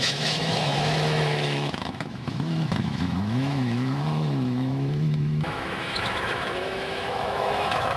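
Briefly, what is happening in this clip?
Mitsubishi Lancer Evolution rally cars driven hard on loose gravel. Their engines rev up and drop back again and again through gear changes and lifts, over the rush of tyres on gravel. The sound breaks off abruptly a few times between passes.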